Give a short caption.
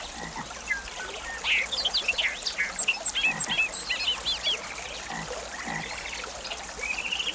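Nature ambience fading in: many short chirping and trilling animal calls over a soft, even hiss like trickling water, growing steadily louder.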